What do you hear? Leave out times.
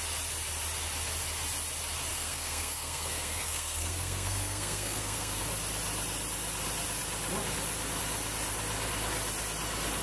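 Steady hiss of steam from a steam locomotive, with a small locomotive engine running low underneath.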